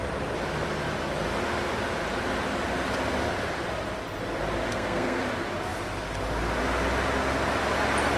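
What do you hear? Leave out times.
Diesel engines of articulated forestry skidders working under load as they climb a steep, muddy slope.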